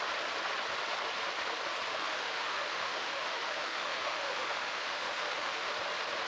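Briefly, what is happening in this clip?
Small woodland waterfall splashing over rocks into a shallow pool: a steady, even rush of falling water.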